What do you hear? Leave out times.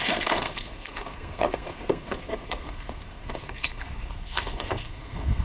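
A splash and rustle as a mesh fish basket holding a caught crappie is let down into the water alongside a kayak.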